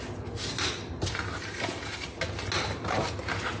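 Cardstock being folded and creased along its score lines with a bone folder: soft rubbing and paper rustle, with a few light clicks and taps.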